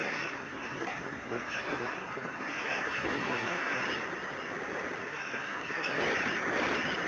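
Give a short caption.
Wind rushing over the microphone, mixed with engine and tyre noise from a vehicle travelling along a road.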